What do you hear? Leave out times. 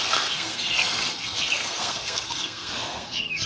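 Chickens calling over and over in short high chirps and clucks, over the rustle of a plastic feed bag being opened and emptied into a cardboard box.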